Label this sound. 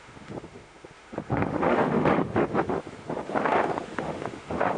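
wind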